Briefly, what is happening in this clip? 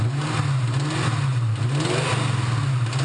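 2003 Ford Mustang Mach 1's 4.6-litre DOHC V8 running, first steady.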